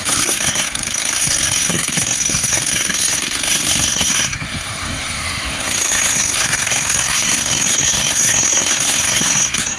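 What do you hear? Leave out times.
Corded electric demolition hammer driving a steel bearing pin through a Diamond Pier precast concrete head into the ground.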